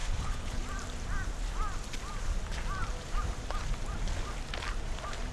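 A bird giving a rapid series of short, arched honking calls, about two a second, over a low rumble.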